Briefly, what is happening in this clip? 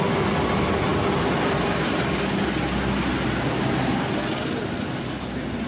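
CC 204 diesel-electric locomotive passing close by with its engine running in a steady drone.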